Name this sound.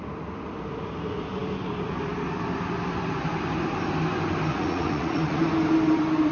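metro train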